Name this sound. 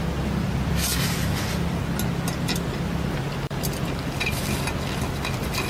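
handling noise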